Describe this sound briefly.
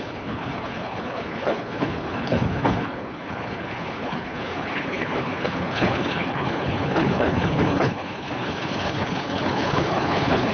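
Suburban passenger train running, heard from inside a carriage: a steady rumble of running noise with irregular clicks and knocks as the wheels pass over rail joints.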